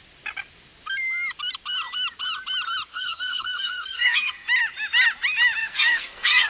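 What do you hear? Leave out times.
A flock of gulls calling in flight.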